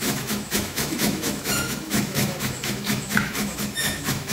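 Peeled zucchini being grated by hand on a metal grater into a plastic bowl: even scraping strokes, about three a second.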